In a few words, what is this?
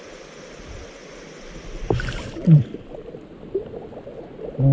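water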